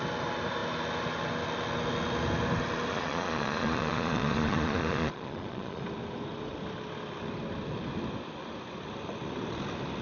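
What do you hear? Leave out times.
Kubota M6040 tractor's four-cylinder diesel engine running under load as it drags a rotary tiller through wet paddy mud.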